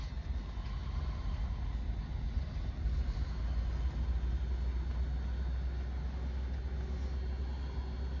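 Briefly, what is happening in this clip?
1951 Lincoln Cosmopolitan convertible's flathead V8 running as the car drives, a steady low rumble with road and wind noise in the open cabin.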